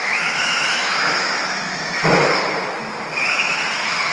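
Radio-controlled stadium truck running on a dirt track, its motor whine rising in pitch twice as it accelerates, over a steady rush of noise. A sharp knock comes a little past two seconds in.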